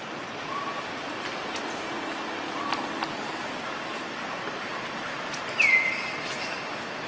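Steady outdoor background hiss with a few faint chirps, and one short high-pitched animal call about five and a half seconds in that drops quickly in pitch and then holds briefly.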